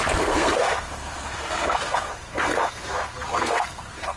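Shallow water splashing as a plastic toy lobster is plunged in by hand, loudest in the first second, followed by quieter, intermittent water sloshing and gurgling in a few short surges.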